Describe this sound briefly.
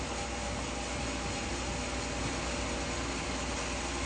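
Sawmill machinery running steadily while cutting wood.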